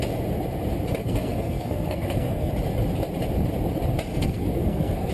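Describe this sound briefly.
Hershey electric train running along the track, heard from the cab: a steady low rumble and rattle of wheels on rail, with scattered sharper clicks and knocks.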